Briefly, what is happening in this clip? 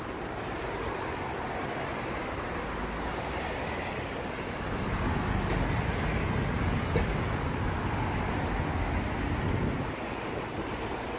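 Steady road traffic on a busy multi-lane street.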